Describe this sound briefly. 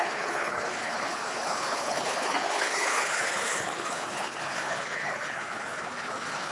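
Engines of motorcycle trikes running and revving as they ride slowly past one after another.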